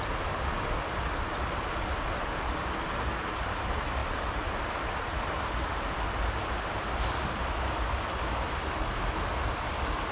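Steady rush of a flowing river, with a low rumble underneath.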